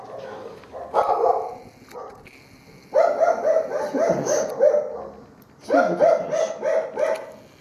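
Dog barking in repeated bouts of quick, evenly paced barks, about four a second, with short pauses between bouts.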